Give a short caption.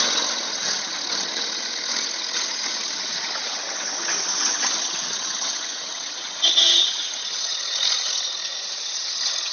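Small engine of a homemade two-wheel-drive motorcycle running and revving up and down as it rides through snow.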